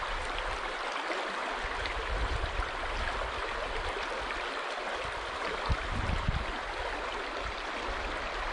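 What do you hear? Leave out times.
Shallow river running low over a stony bed, a steady rushing and gurgling of water.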